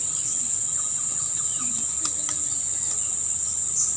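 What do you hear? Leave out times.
Steady high-pitched insect drone, with about ten sharp slaps or clicks scattered irregularly through it.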